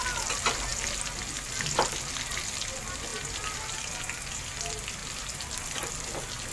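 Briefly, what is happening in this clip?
Pork, garlic and sliced onion sizzling in hot oil in an aluminium wok, a steady frying hiss.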